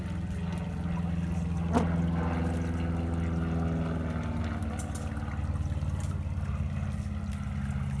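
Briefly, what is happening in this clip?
Shallow, clear stream trickling over pebbles in riffles.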